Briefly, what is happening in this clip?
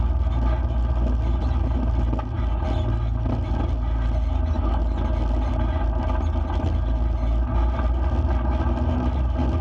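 A vehicle's engine running steadily under a heavy low rumble from driving on a rough dirt road.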